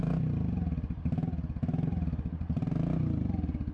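Kawasaki KLX110 dirt bike's small single-cylinder four-stroke engine running just after starting, revved up and down in short blips about twice a second.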